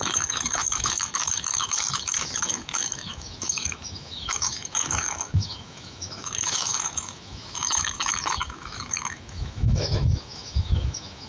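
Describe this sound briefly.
Wrapping paper crinkling and crackling in bursts as a cat bites and carries a small wrapped present.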